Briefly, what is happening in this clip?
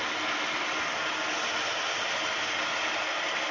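Horizontal band sawmill ripping lengthwise through a log: the electric-motor-driven band blade runs steadily through the wood with a dense, even, loud cutting noise, along with the rattle of the saw head's machinery.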